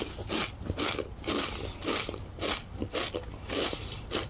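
A person chewing a crisp black sesame wafer roll cookie, its crunches coming about twice a second.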